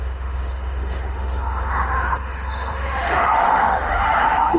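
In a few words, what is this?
truck engine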